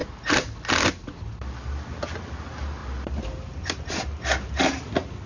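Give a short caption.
Irregular clicks, knocks and light clatter of plastic motorcycle fairing parts and hand tools being handled during fairing installation.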